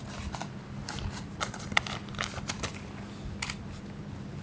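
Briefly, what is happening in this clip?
Small clicks, taps and rustles of objects being handled over a steady low hum.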